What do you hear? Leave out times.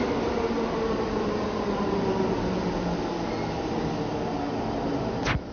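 R46 subway train pulling into the station alongside the platform: loud wheel and track rumble with a whine in several tones that slowly falls in pitch as the train slows.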